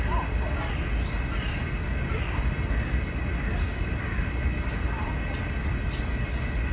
Rhinstraße, Berlin, Germany - Under the pipes - a surreal soundscape as the light fades
Deutschland, 18 December, ~16:00